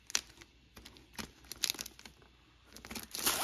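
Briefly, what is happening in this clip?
Clear plastic packaging crinkling and rustling as a set of craft dies in their translucent sleeve is pulled out and handled.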